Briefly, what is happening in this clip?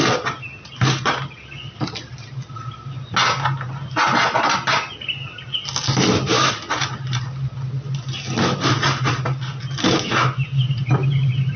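Kitchen knife chopping red chilies and onion on a plastic cutting board: sharp knocks of the blade on the board, in irregular runs with pauses between them. A low steady hum runs underneath.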